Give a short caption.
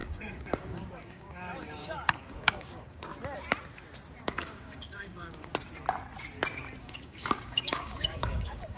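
Pickleball paddles hitting a hard plastic pickleball in a doubles rally, with ball bounces on the hard court.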